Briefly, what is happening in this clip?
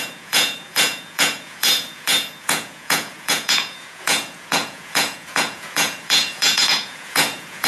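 Hand hammer striking a red-hot steel bar on an anvil, forging out a leaf.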